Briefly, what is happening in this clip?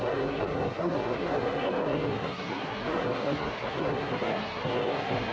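Pratt & Whitney PW150A turboprop engines of a Dash 8-400 running at low taxi power, a steady rushing engine noise with wind on the microphone.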